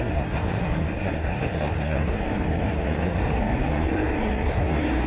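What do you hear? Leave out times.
Freight cars of a long manifest train rolling past.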